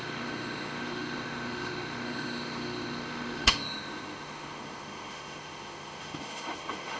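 Jeweler's lathe running with a steady hum and a high whine while a carbide drill bit in a hand-held drill runner cuts a 0.55 mm pivot hole in hardened steel stock. About three and a half seconds in there is one sharp click, after which the running tones fall away. A few faint taps follow near the end.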